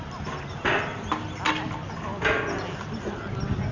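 Three sharp clacks on a hard surface, a little under a second apart, the second the loudest, over faint background voices and outdoor ambience.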